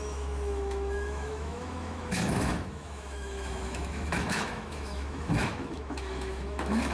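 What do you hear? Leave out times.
Excavator diesel engine running with a wavering hydraulic whine, and scattered metal clanks and bangs as its scrap-lifting magnet grabs and drops sheet-metal scrap.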